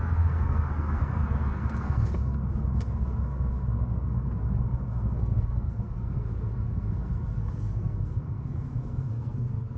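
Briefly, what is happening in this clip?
Ford Fiesta ST's turbocharged engine with a Mountune cold air induction kit, heard from inside the cabin while driving.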